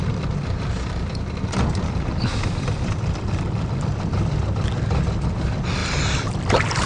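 Steady low rumble of a boat's outboard motor running, with a brief loud sound that falls in pitch about six and a half seconds in.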